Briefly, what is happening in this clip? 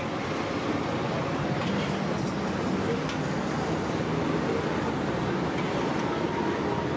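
Oil sizzling steadily as bondas deep-fry in a large iron kadai, amid street traffic noise.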